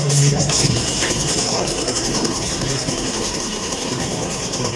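Ansar straight-stitch sewing machine running steadily, stitching a seam along the edge of cotton fabric, with a fast, even clatter.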